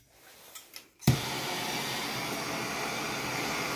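MAPP gas hand torch lighting with a sudden pop about a second in, then the steady hiss of its burning flame.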